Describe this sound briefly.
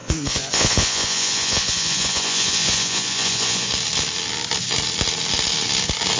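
HTP MIG 2400 welder arc running a bead on a coped steel pipe joint, bridging the gap at the cope.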